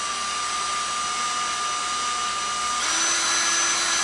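Cordless drill running steadily, spinning a metal post screw while a diamond file is rubbed back and forth against its tip to grind it to a point. The whine changes pitch and gets louder about two and a half seconds in.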